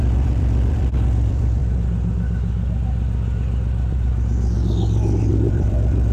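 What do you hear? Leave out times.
LS V8 engine idling steadily with one whole bank of cylinders not firing, a misfire the owner traces to a loose ground wire on the cylinder head.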